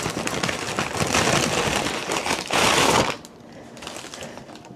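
Paper rustling and crinkling as a brown paper lunch bag is handled and a hamburger in checkered paper wrap is drawn out of it. The crinkling is loudest a little before three seconds in, then it drops away to a fainter rustle near the end.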